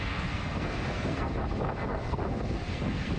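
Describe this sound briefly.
Motorcycle ridden at steady speed: wind rushing over the helmet microphone, with a steady engine hum and road noise underneath.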